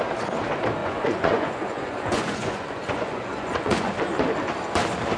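Aerial firework shells bursting: a string of sharp booms, roughly a second apart, over a steady wash of noise.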